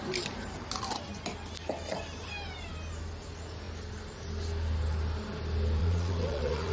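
A few sharp clicks and knocks from handling a teak strip and plywood panel while gluing the strip on, over a steady low rumble that grows louder about four seconds in.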